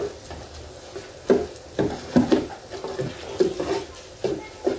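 A slotted skimmer knocking and clacking against the basket of a small electric deep fryer while dough balls frying in the oil are turned: about nine sharp knocks at uneven intervals, several in quick pairs.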